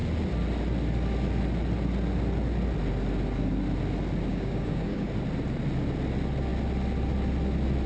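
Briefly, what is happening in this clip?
Race car engine heard from the open cockpit at racing speed, revving up and dropping back repeatedly as it shifts through the gears, with a steady rush of wind and road noise.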